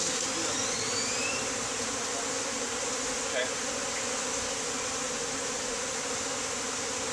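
Many honeybees buzzing steadily in a dense, even hum around an opened hive, with a few rising whines near the start as single bees fly close by.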